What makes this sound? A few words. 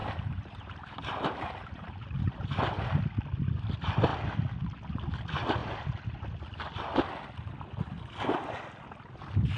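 water splashing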